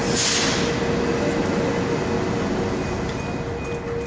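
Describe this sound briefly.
Moscow metro 81-775/776/777 "Moskva 2020" train standing at a station.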